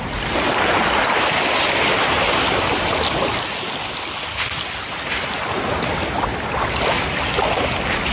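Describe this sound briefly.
Small waves washing up onto a sandy beach from calm water, three washes swelling and fading.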